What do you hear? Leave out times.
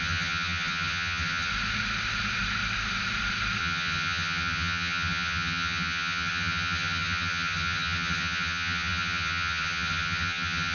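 Diamond DA-40 NG's Austro AE300 turbo-diesel engine and propeller running at a steady power setting in flight, heard from inside the cabin as a constant drone with unchanging tones.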